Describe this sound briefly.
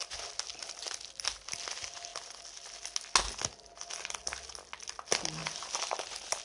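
Plastic film crinkling and crackling as a rolled diamond-painting canvas in its clear plastic wrap is handled and unrolled.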